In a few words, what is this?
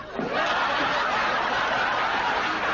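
audience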